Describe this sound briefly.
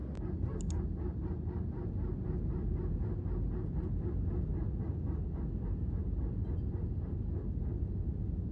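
Airliner cabin noise: the steady, loud low rumble of the jet engines and airflow heard from inside the passenger cabin.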